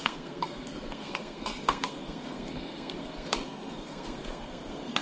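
Irregular light clicks and ticks from a metal spoon and an opened tin can being handled during eating, about a dozen small taps with no rhythm, the sharpest about one and a half, three and a half and five seconds in, over a low steady room hum.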